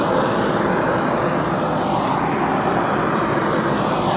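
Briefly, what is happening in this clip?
Handheld butane torch running with a steady hiss, held over wet acrylic pour paint to pop surface bubbles.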